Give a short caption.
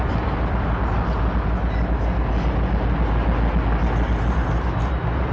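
Freight train of covered hopper cars rolling slowly past, a steady low rumble of steel wheels on the rails.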